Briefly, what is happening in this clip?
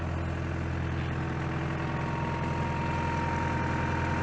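1991 AGCO Allis 6670 tractor's SLH four-cylinder diesel engine running steadily at idle.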